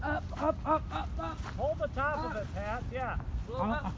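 Voices of several people talking and calling out, too indistinct to make out, over a steady rumble of wind on the microphone.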